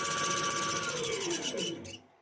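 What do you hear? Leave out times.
A home-built CNC lathe's spindle runs with a steady whine as a drill bit in the chuck cuts into an aluminium block.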